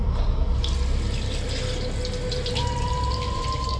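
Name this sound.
water tap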